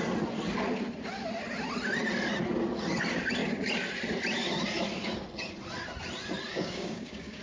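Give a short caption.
Radio-controlled car's electric motor whining, rising and falling in pitch as it is throttled and driven about, with squeals.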